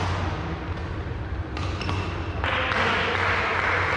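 Badminton play in a sports hall: sharp racket hits on the shuttlecock and short shoe squeaks on the court floor, echoing in the hall. A louder stretch of hissing noise fills the second half.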